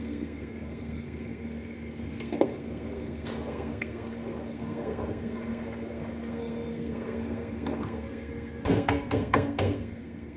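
Rice parboiling in water in an aluminium pot on a gas burner, over a steady hum. A single knock comes about two and a half seconds in. Near the end a metal slotted spoon clanks several times in quick succession against the pot.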